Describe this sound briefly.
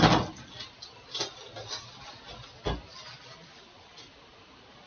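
Cardboard trading-card hobby box being handled and opened on a tabletop: a few scattered knocks and thumps.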